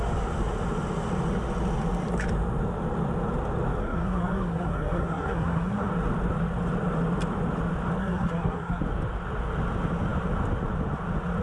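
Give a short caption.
Steady rush of wind buffeting an action camera's microphone on a road bike moving at about 25–28 mph in a race pack, with the rumble of tyres on asphalt underneath.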